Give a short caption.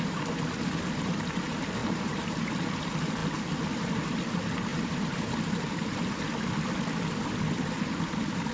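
Small rocky forest stream running over a little cascade close by: a steady, unbroken rush of water.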